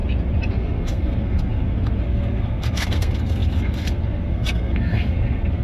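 Steady low hum of an idling vehicle with its air conditioning running, heard from inside the cab. A few short clicks from chewing come through over it.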